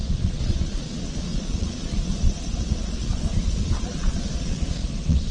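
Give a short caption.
Outdoor summer ambience: a steady high chorus of insects over a low, uneven rumble.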